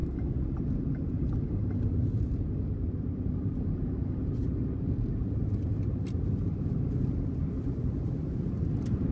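Steady low rumble of a car's engine and tyres on the road, heard from inside the cabin while driving along a highway.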